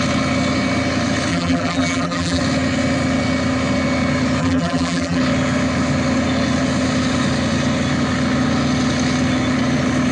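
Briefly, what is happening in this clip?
Heavy diesel earthmoving machines, a belt loader and crawler bulldozer, running steadily under load: a constant, even engine drone.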